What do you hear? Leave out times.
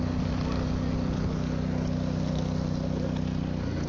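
Small engine of a ride-on miniature railway locomotive running steadily as the train moves along the track.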